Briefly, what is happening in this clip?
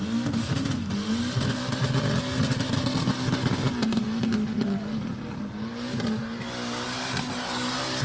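Proton Putra coupé drifting in tight circles: its engine is held at high revs.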